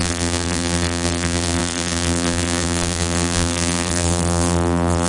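Salted yellowfin tuna block searing in a very hot oiled frying pan, a steady hissing sizzle as the fish is turned with tongs to sear only its surface; the sizzle dips briefly about five seconds in.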